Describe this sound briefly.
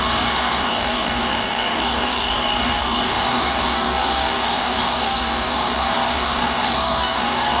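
Isuzu Giga truck's diesel engine idling steadily.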